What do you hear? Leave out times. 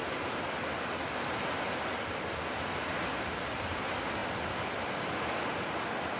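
Heavy rain falling steadily on trees and garden plants, an even hiss with no let-up.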